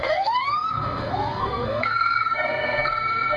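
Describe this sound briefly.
Emergency vehicle siren.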